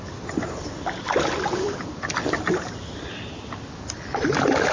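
A hooked common carp splashing and swirling at the surface of the water as it is played on the line. There are two bursts of splashing, the louder one near the end.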